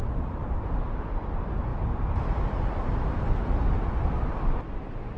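Loud outdoor street ambience: a dense, rumbling noise weighted toward the low end, unsteady in loudness, with no distinct events.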